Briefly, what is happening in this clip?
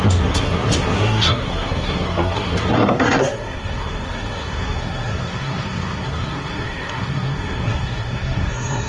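A heavy vehicle's engine runs steadily with a low drone through a bale-squeeze hay-loading job.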